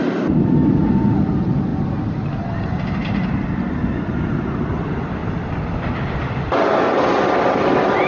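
Mako, a Bolliger & Mabillard steel hyper coaster, heard from off the ride: a train rolling along the track makes a steady low rumble. The sound changes abruptly just under half a second in and again about a second before the end.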